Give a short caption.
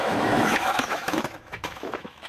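Skateboard wheels rolling loudly on rough asphalt.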